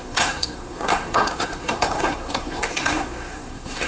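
Light, irregular clicks and ticks of small metal bolts being handled and threaded back into their holes by hand, the sharpest click about half a second in.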